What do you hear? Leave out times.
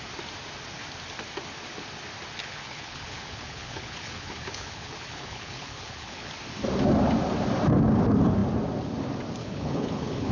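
Steady rain.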